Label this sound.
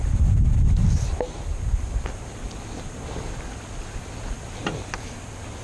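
wind noise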